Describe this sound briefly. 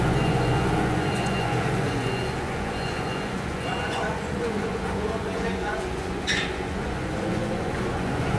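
Forklift engine running steadily as it moves a heavy load.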